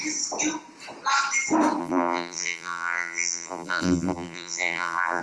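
A person speaking over a video-call connection.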